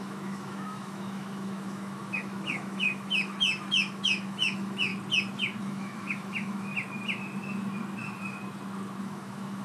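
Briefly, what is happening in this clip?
Ducklings peeping.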